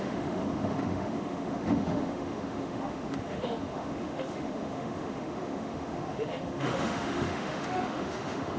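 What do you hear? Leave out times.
JR 205-500 series electric commuter train standing at the platform with a steady hum.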